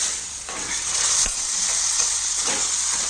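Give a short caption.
Puran, a mash of chana dal, ghee, jaggery and sugar, sizzling steadily in a metal kadhai as the jaggery and sugar melt into it. A spatula stirs it, with scattered scrapes and knocks against the pan.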